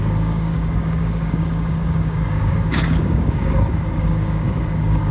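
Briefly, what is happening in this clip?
Diesel engines of a JCB 3DX backhoe loader and a Mahindra 575 DI tractor idling steadily side by side, with a few faint knocks.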